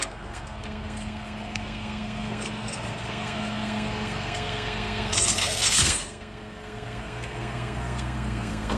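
A vehicle engine idling steadily, with a few light metallic clicks and a brief loud hiss about five seconds in.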